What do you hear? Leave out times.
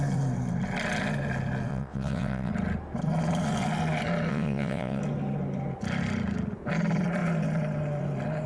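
Halloween demonic-dog prop playing growls and snarls through its speaker.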